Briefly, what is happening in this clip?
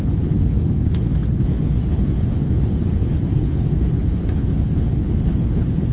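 Steady low roar inside a jet airliner's cabin during the takeoff roll, with the engines at takeoff thrust and the wheels rolling down the runway.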